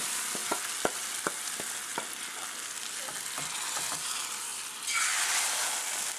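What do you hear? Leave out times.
Hot coconut-oil tempering of mustard seeds, shallot, dried red chilli, curry leaves and roasted grated coconut sizzling as it hits a pan of simmering pumpkin curry.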